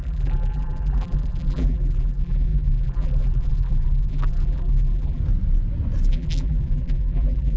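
Car cabin noise while driving slowly on a wet road: a steady low rumble of the car's engine and tyres, with a few faint ticks a little past the middle.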